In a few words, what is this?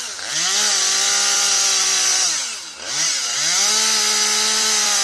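chainsaw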